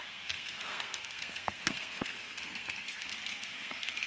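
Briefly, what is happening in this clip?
Bachmann N-scale Durango and Silverton 0-6-0 model steam locomotive running around the track with its coaches, a steady high whir of the small motor and wheels on the rails.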